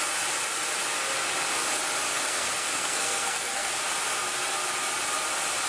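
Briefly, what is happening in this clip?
Band-saw headrig and its carriage machinery running steadily with a constant whine and hum.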